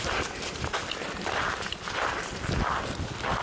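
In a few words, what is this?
footsteps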